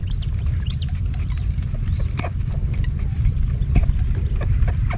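Outdoor background with a steady low rumble, two short chirps rising and falling in pitch in the first second or so, and scattered light clicks that grow more frequent near the end.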